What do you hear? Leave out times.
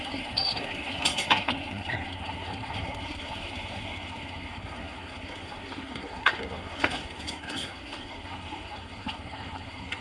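Eicher tractor's diesel engine running steadily as it pulls a plough through soil, with a few short sharp knocks.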